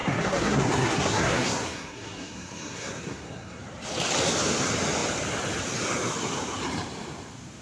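Small waves breaking and washing up a sandy beach in two surges, one about half a second in and another just before the halfway mark, each fading as the water runs back.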